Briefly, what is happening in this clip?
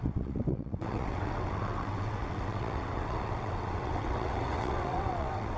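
Steady outdoor background noise with faint distant voices.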